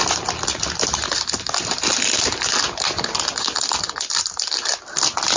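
Foil wrapper of a Pokémon card booster pack crinkling and crackling irregularly as it is torn open by hand.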